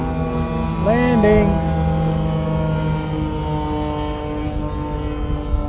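Engines of radio-controlled model airplanes running steadily in flight, several pitches at once. About a second in, one pitch briefly rises and falls.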